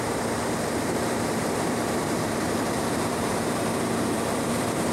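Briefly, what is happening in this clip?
Scania 520 V8 heavy-haulage tractor unit pulling a heavily laden multi-axle low-loader, approaching and passing at road speed: steady engine and tyre noise that grows louder as it nears.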